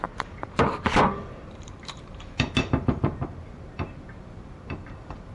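Kitchen handling clatter: a series of sharp clicks and knocks as a butter container and a small utensil are handled and a dab of butter is put into a frying pan. The loudest knocks come about a second in, then a quick run of lighter clicks around two and a half seconds in.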